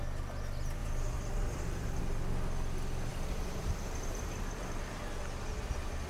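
A motor vehicle's engine idling: a low, steady hum that weakens about three and a half seconds in.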